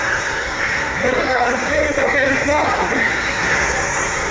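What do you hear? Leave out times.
Several 1:10 electric RC touring cars with 17.5-turn brushless motors racing together.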